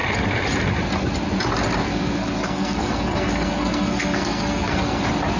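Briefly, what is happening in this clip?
Rear-loading garbage truck running its hydraulic packer: a steady engine hum with a fainter whine, and thuds and clatters as trash goes into the hopper.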